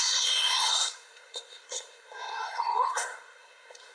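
Infant crying in protest at having her finished bottle taken away: one long high wail lasting about a second, then shorter whimpering cries, and a fresh outburst near the end.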